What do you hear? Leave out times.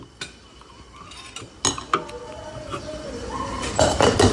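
Clinks and knocks of tableware on a wooden table, an aluminium soda can being opened, and cola poured over ice cubes in a mug.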